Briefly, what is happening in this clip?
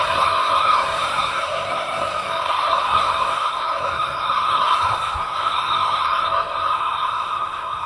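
Continuous hissing scrape of a descent on groomed snow, the rider's edges carving over the packed surface.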